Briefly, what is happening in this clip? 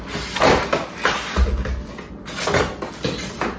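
Cardboard box and packaging being handled as a coffee machine is lifted out.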